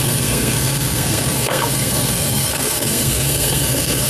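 Bathroom sink tap running steadily into a filling basin, a constant hiss of water. Two short knocks cut through it, one about a third of the way in and a sharper one near the end.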